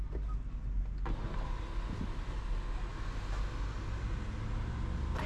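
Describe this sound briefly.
Inside the cabin of a Nissan Patrol on the move, its 5.6-litre petrol V8 gives a steady low rumble under tyre and wind noise.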